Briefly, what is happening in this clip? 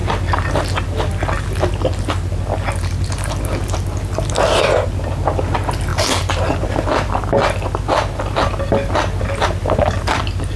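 Close-miked chewing of curry-soaked rice eaten by hand, with wet lip smacks and many sharp mouth clicks.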